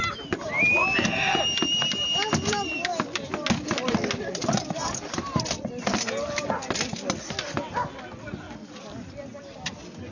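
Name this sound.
sword fight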